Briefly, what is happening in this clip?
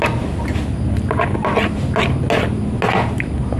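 Metal spoon clinking and scraping against a plastic plate while eating, a string of light irregular clicks.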